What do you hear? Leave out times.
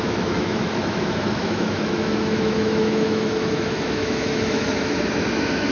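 Indian Railways WAP-7 electric locomotive rolling slowly past at close range.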